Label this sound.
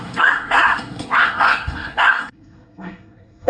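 dog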